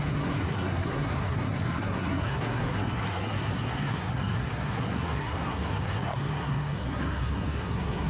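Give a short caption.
Steady low rumble of idling vehicle engines and road traffic.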